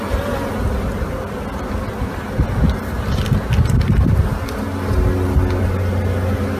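Honeybees buzzing around an open hive, with a steadier buzz in the second half. A cluster of low knocks and handling noises around the middle is the loudest part.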